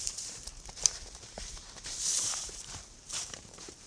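Footsteps crunching through snow and dry brush close to the microphone, an irregular run of crunches with a sharp click about a second in.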